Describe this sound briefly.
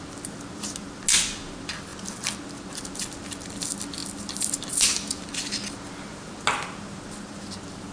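Light clicks and small scrapes from a pry tool worked under an HTC One M9 smartphone's main board as it is levered off its adhesive.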